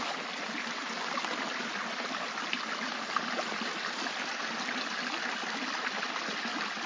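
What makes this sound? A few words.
creek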